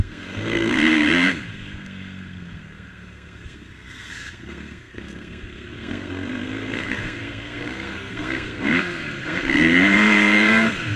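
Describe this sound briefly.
2011 Suzuki RM-Z250 four-stroke single-cylinder motocross engine under riding load, revving hard and backing off several times as it accelerates down straights and slows for corners, with clicks and knocks from the bike over the track.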